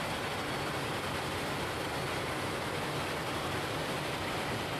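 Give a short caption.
Steady hiss and whine of a camera drone's propellers.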